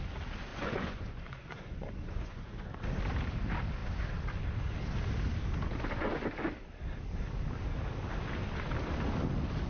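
Wind buffeting the microphone and knobby Schwalbe tyres rumbling and crunching over a dirt trail on a fast enduro mountain-bike descent, with the bike rattling over bumps. The noise eases briefly about six and a half seconds in.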